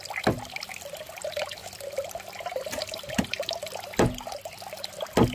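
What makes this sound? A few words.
knife chopping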